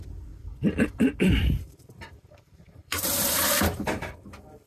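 Sink tap in an Amtrak sleeper roomette: a few knocks of handling about a second in, then water gushing from the tap for under a second, starting and stopping abruptly.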